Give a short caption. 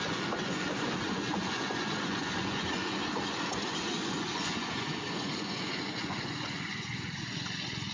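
Passenger train coaches running past at speed, wheels rolling on the track.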